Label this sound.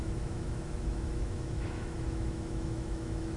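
hum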